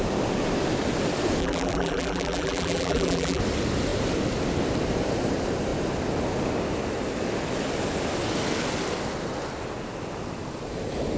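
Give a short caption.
Ocean surf breaking and washing in over a sandy beach: a continuous rushing wash.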